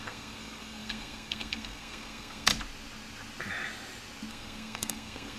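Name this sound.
computer keyboard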